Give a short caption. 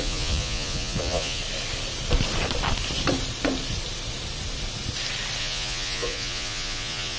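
Pre-fried chicken pieces sizzling in oily spice paste in a nonstick pan, being stirred so the wooden spatula knocks and scrapes against the pan.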